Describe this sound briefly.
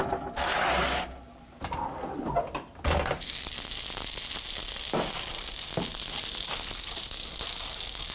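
A baking dish on a metal sheet tray is handled and set down.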